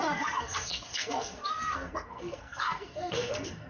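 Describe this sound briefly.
Indistinct voices of several people talking, with chickens and a rooster heard in the background.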